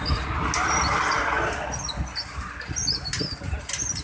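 A truck passing on the road; its engine and tyre noise swell about a second in and then fade. Small birds chirp over it.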